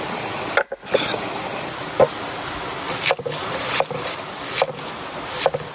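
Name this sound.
cleaver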